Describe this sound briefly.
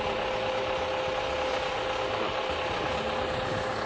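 Steady engine and road noise of a car being driven, with a constant hum.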